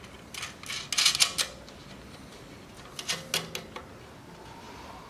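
Sharp clicks and rattles of a plastic LED trailer light being handled against its steel mounting bracket as it is fitted by hand. They come in two short flurries, the first about a second in and the second about three seconds in.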